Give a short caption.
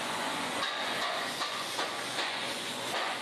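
Plasma torch on a Lockformer Vulcan Plus cutting table cutting sheet metal.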